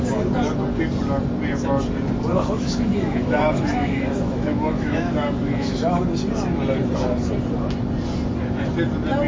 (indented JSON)
{
  "title": "Near Damascus Gate, Jerusalem - Jerusalem Light Rail near Damascus Gate",
  "date": "2015-03-25 12:00:00",
  "description": "Uploaded by Josef Sprinzak",
  "latitude": "31.78",
  "longitude": "35.23",
  "altitude": "765",
  "timezone": "Asia/Hebron"
}